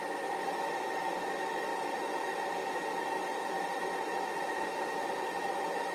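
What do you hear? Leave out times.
Steady, even hiss with a few faint unchanging tones running through it, with no distinct handling sounds standing out.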